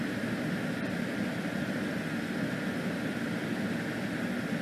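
Steady, even droning hum with a hiss over it, unchanging throughout; a faint tick about a second in.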